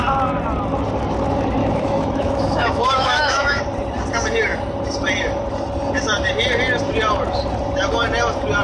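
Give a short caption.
Steady road and engine rumble inside a moving car's cabin, with faint, brief voices now and then.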